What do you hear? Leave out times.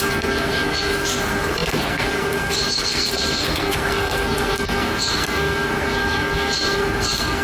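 Silicone whisk stirring a thickening milk pudding in a metal saucepan: intermittent bursts of scraping strokes with short high chirping squeaks, over a steady hum.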